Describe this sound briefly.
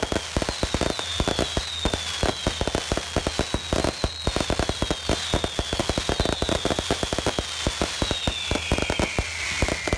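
Professional fireworks display in full barrage: a dense, rapid string of bangs and crackles.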